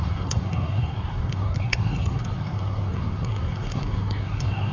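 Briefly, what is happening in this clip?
Scattered small metallic clicks and taps of fishing pliers and hand handling as a hook is worked out of a sunfish's mouth.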